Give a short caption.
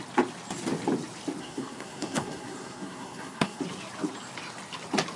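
Scattered thumps and knocks of children playing on a wooden deck.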